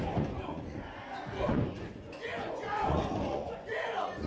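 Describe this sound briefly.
Crowd shouting and yelling over a wrestling brawl, with several thuds of strikes and bodies landing in the ring.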